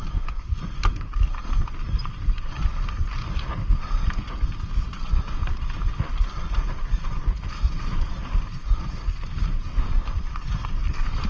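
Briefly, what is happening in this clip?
Mountain bike riding a dirt trail: steady wind rumble on the microphone over tyre noise, with scattered sharp rattles and knocks from the bike over bumps.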